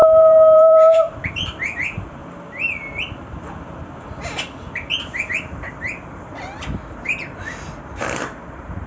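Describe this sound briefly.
Rose-ringed parakeets calling.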